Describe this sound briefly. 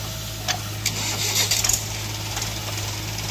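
JCB 3DX backhoe loader's diesel engine running steadily under load, with a few knocks from the bucket working the soil.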